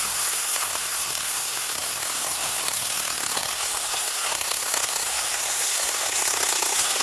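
Tomyvic 6-inch cordless mini electric chainsaw running steadily as its chain cuts through a log.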